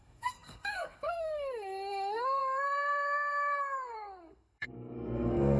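Fluffy husky-type puppy yipping a few times, then howling: one long howl that dips in pitch, holds steady and falls away near the end. A different, rougher sound then rises and swells to the loudest point.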